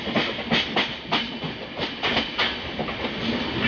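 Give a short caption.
Indian Railways express train running, its coach wheels clattering over the rail joints: a steady rumble thick with quick clicks.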